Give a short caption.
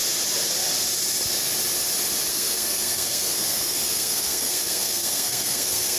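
A granite CNC machine's spindle spinning a diamond tool while a wet dressing stick is swept against it to dress the tool, with water spraying. The sound is a steady high hiss over a low rumble.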